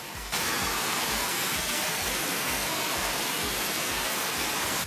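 Steady rushing and splashing of water from an indoor pool's fountains. It comes in suddenly about half a second in and cuts off just before the end.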